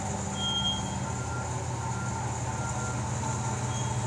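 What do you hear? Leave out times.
Propane-powered Hyster forklift engine running steadily.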